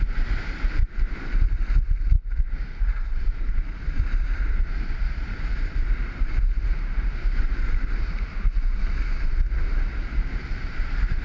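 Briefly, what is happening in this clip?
Wind buffeting a helmet-mounted camera's microphone on a fast ski descent, with the skis hissing and scraping over snow.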